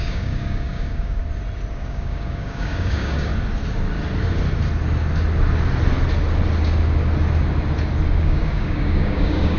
Yongguang Rd., Su'ao Township - In the small park
In the small park, Traffic Sound, Hot weather